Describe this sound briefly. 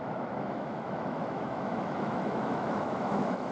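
Keihan 3000 series electric train passing through the station at speed.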